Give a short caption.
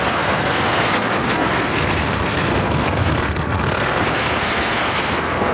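Steady rush of wind and road noise from riding a moving motorcycle, the wind buffeting the microphone. An even, unbroken noise with no distinct events.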